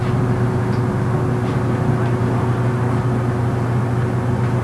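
Steady running noise of a city bus, heard from inside as it drives: a constant low hum with a faint, even tone above it.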